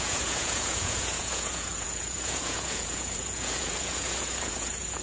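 Steady high-pitched insect chorus, one unbroken buzzing band.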